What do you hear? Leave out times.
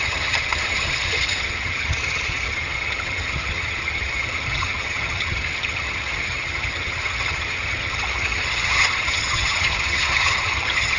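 Shallow river water rushing steadily over a gravel bar, with irregular low buffeting on the microphone that peaks several times.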